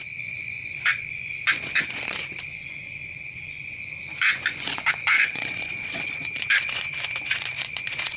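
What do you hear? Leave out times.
Kittens scuffling and pouncing on wooden floorboards: scattered knocks, scrapes and paw patters.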